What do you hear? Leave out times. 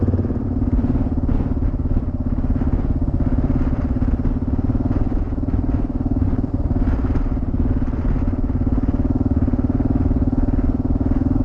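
Adventure motorcycle engine running at a steady note while riding along a dirt road.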